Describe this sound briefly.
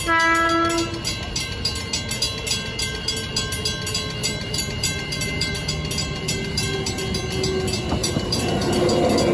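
Transperth electric trains.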